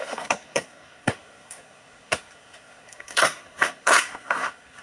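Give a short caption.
Machete blade chopping bamboo poles.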